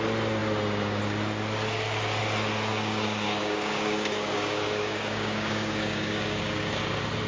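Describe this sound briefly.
Zero-turn mower engine running steadily at mowing speed.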